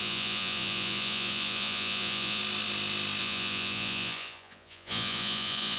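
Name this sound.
air hammer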